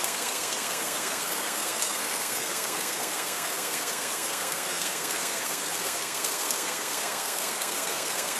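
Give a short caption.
Steady rain falling on tree leaves, an even unbroken hiss.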